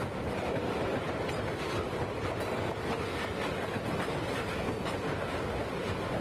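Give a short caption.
Freight train cars rolling past steadily, steel wheels on rail, with light clicks from the wheels running over the track.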